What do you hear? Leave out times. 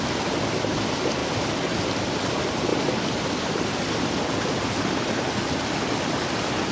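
Muddy stream water rushing steadily down a small waterfall over rock and tree roots.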